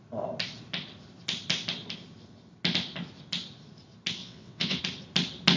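Chalk writing on a blackboard: a quick series of short taps and scrapes as letters are stroked on, about two or three a second.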